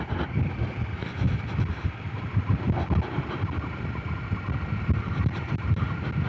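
Honda CRF250 Rally's single-cylinder four-stroke engine running while riding a gravel track, mixed with wind on the microphone and irregular low thumps throughout.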